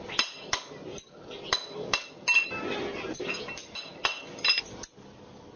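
A steel rod being bent around a round metal jig by striking it with a rubber sandal: about a dozen sharp metallic clinks with a short ring, roughly two a second, stopping about five seconds in.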